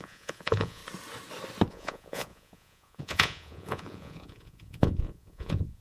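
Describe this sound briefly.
A glass clamp-lid jar being set into a wooden kitchen cabinet: a series of knocks and clunks with a paper bag rustling.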